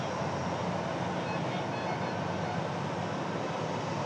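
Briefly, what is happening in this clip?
Steady rumble and hiss of an Airbus A320's jet engines running across the airfield, holding an even level with no spool-up.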